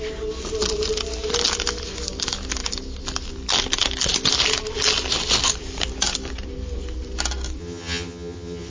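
Small clear plastic zip bag crinkling and crackling as it is handled and opened and the bracelet pulled out, in a dense run from about one and a half seconds in to about five and a half seconds in, with a few more crackles near the end.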